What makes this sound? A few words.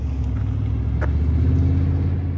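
car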